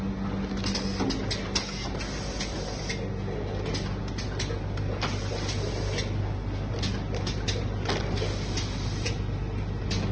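Automatic pre-made pouch filling and sealing machine running with a steady hum and a conveyor belt going. It gives repeated short hisses of compressed air, some lasting about a second, and scattered mechanical clicks as it works through its cycle.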